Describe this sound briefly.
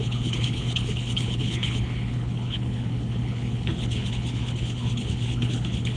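Paintbrush bristles scrubbing yellow paint onto paper in repeated strokes, a soft scratchy brushing that comes and goes, over a steady low hum.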